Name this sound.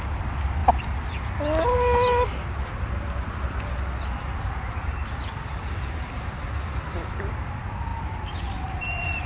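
chicken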